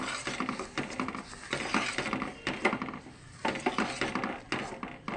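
Steel spoon scraping and clinking irregularly against a steel pot while white sesame seeds are mixed into thick, hot jaggery syrup.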